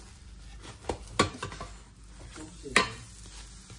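A pancake frying in a nonstick pan with a quiet, steady sizzle, broken by a few sharp clicks of a metal spatula against the pan, the loudest about three seconds in.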